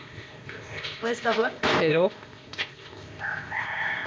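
A rooster crowing, loudest about two seconds in, then a fainter, steadier crow beginning near the end.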